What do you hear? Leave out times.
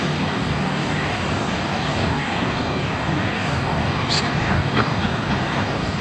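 Mallards and white domestic ducks quacking now and then over a steady background hiss.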